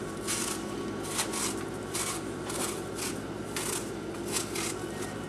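Small paring knife cutting the skin off an apple in short scraping strokes, about one a second.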